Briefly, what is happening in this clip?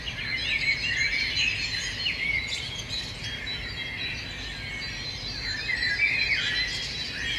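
Many wild birds chirping and calling at once, a dense chorus of short chirps and trills with a thin steady high tone behind them.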